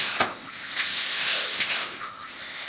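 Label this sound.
spray gun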